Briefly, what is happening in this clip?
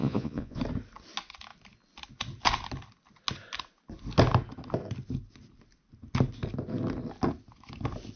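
Hands working a hard plastic ankylosaurus toy: irregular plastic clicks, knocks and rubbing as it is fiddled with and a small part is pushed at.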